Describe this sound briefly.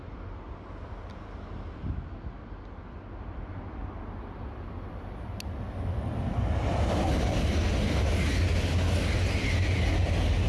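E4 series Max double-deck Shinkansen approaching on an elevated track.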